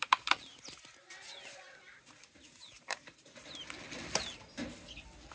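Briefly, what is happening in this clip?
Chickens clucking, with short high falling peeps scattered through, and a few sharp knocks among them.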